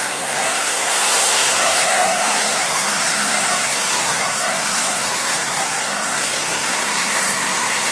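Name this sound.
mud truck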